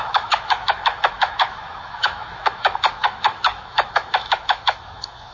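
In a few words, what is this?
animal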